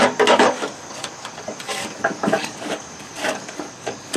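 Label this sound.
mower deck spindle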